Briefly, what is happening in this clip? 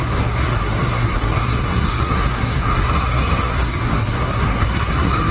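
WACO YMF-5 biplane's radial engine and propeller running steadily at cruise power in flight, with wind rushing past the open cockpit.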